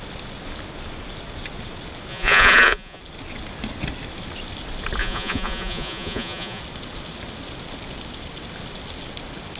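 A band-powered speargun firing underwater: one sudden, loud crack with a brief rattle of the shaft and line, under half a second long, about two seconds in. A faint low rumble follows a few seconds later against a background of small clicks.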